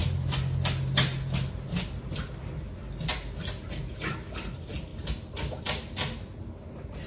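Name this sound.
fish scaling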